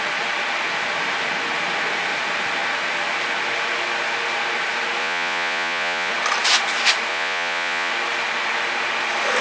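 Steady background hum with a faint even hiss, broken by a few light clicks about six seconds in and brief handling noise a little after nine seconds in.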